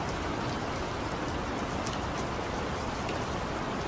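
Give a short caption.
Steady rain: an even hiss with many scattered drop ticks.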